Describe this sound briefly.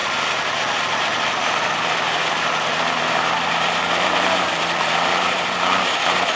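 Engine of a military-style mud truck running steadily as it crawls through a muddy water pit, a dense mechanical clatter over one steady low hum.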